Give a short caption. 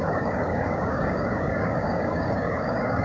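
Steady rushing of a waterfall heard across a gorge, with faint high chirping over it.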